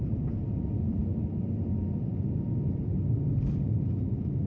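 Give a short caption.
Steady low rumble of a jet airliner heard from inside the cabin as it taxis: engine noise and wheel rumble, with a faint steady whine above it.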